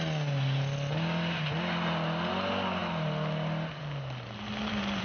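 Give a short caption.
Rally car engines at full throttle on a wet gravel stage: the pitch climbs through each gear, with brief lifts and drops at the gear changes. The cars pass one after another, over a steady hiss of wet gravel and spray under the tyres.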